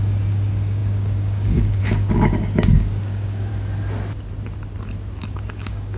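A metal fork cuts a bite from a slice of Oreo cheesecake and clicks against a ceramic plate: a few soft clicks and knocks about one to two and a half seconds in, the last one the loudest, over a low steady hum.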